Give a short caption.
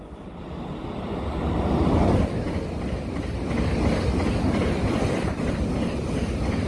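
A 16-car Bombardier Z50000 (Francilien) electric multiple unit passes through at about 140 km/h without stopping.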